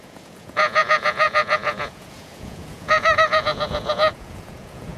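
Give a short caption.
Goose call blown in bursts of rapid honks to bring geese in to the decoys.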